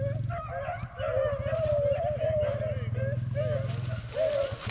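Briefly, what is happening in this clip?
A pack of beagles baying and howling without a break, running a rabbit's scent trail.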